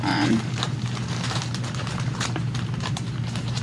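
Paper being handled and shuffled: soft rustling with small irregular taps and clicks, over a steady low hum. A brief vocal sound comes just after the start.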